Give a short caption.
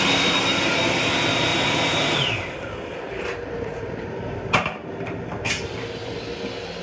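Toilet of an M7 railcar flushing.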